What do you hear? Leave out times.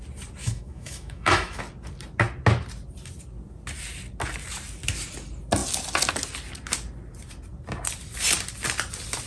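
Clear plastic sleeves and paper cards rustling and crinkling as they are handled.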